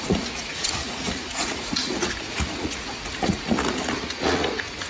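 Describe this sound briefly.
Three-week-old American Bully puppies shuffling on pee pads and nosing at a pan of soft mush.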